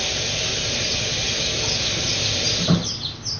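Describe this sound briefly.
Small birds chirping in quick repeated notes over a steady hiss.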